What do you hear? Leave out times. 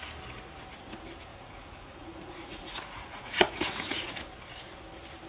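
Pokémon trading cards handled and shuffled through by hand: soft sliding and scraping of card stock against card.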